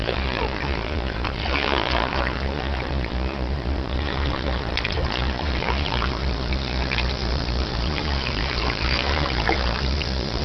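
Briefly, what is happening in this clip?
Low, steady drone of a riverboat's engine on the Yangtze, with an even pulse in the hum.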